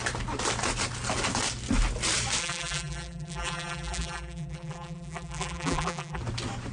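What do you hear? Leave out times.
Packs of 2022 Bowman Draft baseball cards being torn open and their wrappers crinkled by hand, along with the cardboard box being opened and cards being handled and shuffled. It comes as irregular rustles and short rips.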